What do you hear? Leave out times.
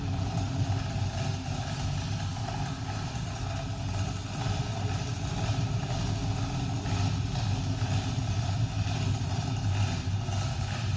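Overhead electric chain hoist running steadily under load, lifting a 32-foot aluminum boat hull.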